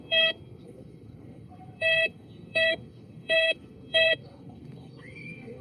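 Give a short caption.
Metal detector sounding its mid-pitched target tone in eight short, loud beeps at uneven intervals as the coil sweeps over a buried metal target in shallow water. A steady low background noise runs beneath.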